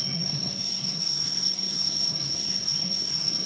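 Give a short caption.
CNC vertical mill, a Bridgeport Torq-Cut 22, machining a metal nut blank with a ball end mill under flood coolant: a steady high-pitched whine over a hiss.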